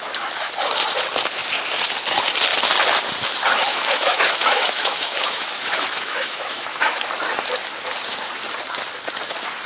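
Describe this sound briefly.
Several hunting dogs moving about in long grass.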